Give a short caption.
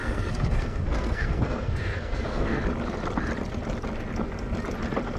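Mountain bike riding fast down a dirt trail: a steady rush of wind on the chest-mounted camera, with tyres on dirt and many quick clicks and rattles from the bike.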